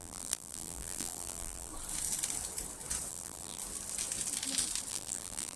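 Floured squid rings shallow-frying in hot vegetable oil on a barbecue: a steady sizzle full of fine crackles, a little louder from about two seconds in. A sharp click comes just after the start.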